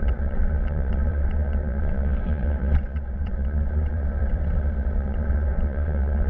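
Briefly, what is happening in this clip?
Wind buffeting on the microphone of a bike-mounted camera, with tyre and road rumble from the bicycle rolling along.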